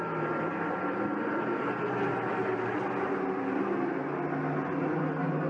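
Continuous loud din of racing motorcycle engines at the circuit, several engine notes overlapping and shifting in pitch, with no single bike standing out.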